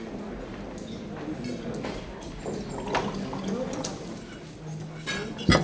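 Restaurant background: faint chatter of diners with a few light clinks of dishes and cutlery.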